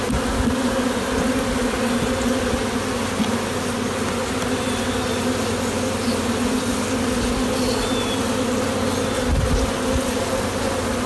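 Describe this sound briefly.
Honeybees buzzing around an open hive box and frames of hatching brood, a steady hum.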